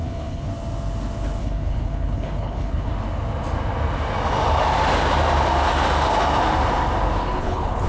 interior train other train passes 1
field-recording, travel, light-rail, above-ground, overground, other-train-passes, underground, train-passing, tube, subway, travelling, other-train-passing, moving, train, metro, interior